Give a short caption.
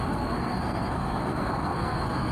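Evening woodland ambience: crickets trilling steadily in a thin high tone over a low, even background rumble.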